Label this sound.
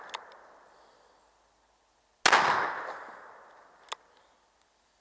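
revolving carbine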